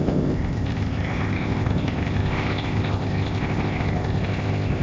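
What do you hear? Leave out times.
Piper J-3 Cub's piston engine and propeller running steadily as the light plane flies low overhead, a continuous low drone.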